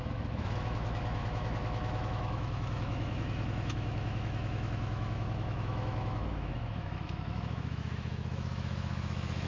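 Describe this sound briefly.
The 23 hp Kohler V-twin engine of a Husqvarna zero-turn mower runs steadily while the mower is driven.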